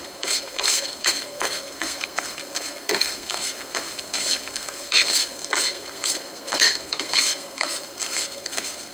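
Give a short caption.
Plastic spatulas chopping and scraping frozen cola and orange sherbet on the chilled plate of a Hapi Roll ice cream roll maker.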